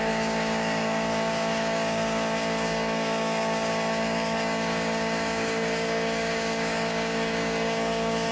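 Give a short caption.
A Volkswagen Beetle's engine held at high, steady revs during a burnout, rear tyres spinning.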